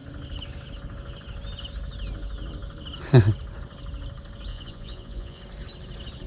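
Insects, crickets and the like, trilling steadily at a high pitch with repeating chirps over a low rumble. About three seconds in there is one short, loud, falling voice-like cry.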